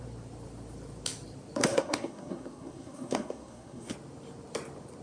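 Small toy figures clicking and tapping against each other and the tabletop as they are handled: a few light, scattered clicks, the loudest cluster about one and a half seconds in.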